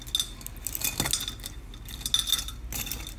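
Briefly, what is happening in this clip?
A metal hook clinking, tapping and scraping against a slow cooker's crock and a bicycle chain, fishing the chain out of melted paraffin wax. The clinks come irregularly, several in quick succession at times, over a faint steady high tone.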